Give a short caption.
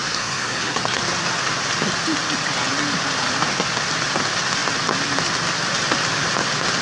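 Steady rain falling, with heavier drops ticking irregularly through the hiss.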